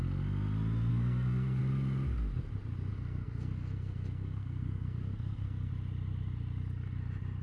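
Yamaha FZ-09's three-cylinder engine pulling away, its pitch rising for about two and a half seconds, then dropping suddenly as the throttle closes and running steadily at low revs while the bike rolls slowly.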